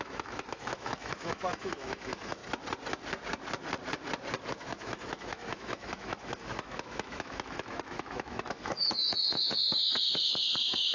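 Fireworks firing in rapid succession: a fast, even string of sharp shots, about five a second, as rows of comets are launched. About nine seconds in, a loud steady hissing of ground-level fountains joins the shots.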